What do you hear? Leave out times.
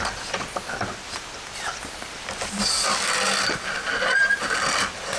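A vehicle's roll-out side awning being set up by hand: its fabric rustling and its metal legs clacking and sliding as they are swung out and extended, in irregular bursts of rustling with scattered clicks and knocks.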